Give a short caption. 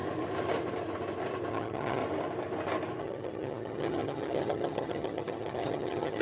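Electric meat grinder running steadily, its motor humming while the turning auger crushes sugar-coated candies with a rapid crackle.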